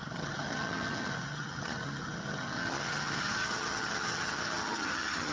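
Dirt bike engines revving up and down in short blips, then held at higher revs and louder from about halfway through as a bike pulls away.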